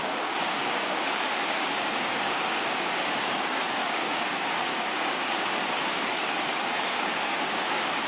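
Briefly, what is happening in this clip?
Waterfall cascading down a sloping rock face: a steady, loud rush of falling water that does not change.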